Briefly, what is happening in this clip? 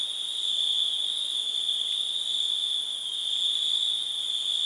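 A chorus of crickets singing at night: a steady, unbroken high-pitched trill that does not pause.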